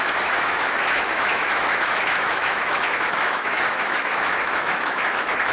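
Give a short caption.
Audience applauding: loud, steady hand-clapping from a room full of people.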